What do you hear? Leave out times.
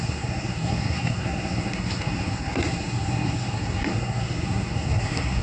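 Steady low mechanical hum.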